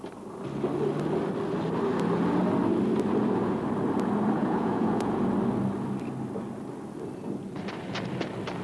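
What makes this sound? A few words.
vehicle engine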